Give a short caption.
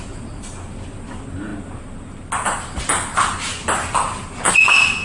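A table tennis rally.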